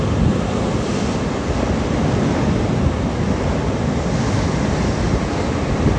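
Big swell breaking and churning as white water against shoreline rocks, a steady rush of surf, with wind on the microphone.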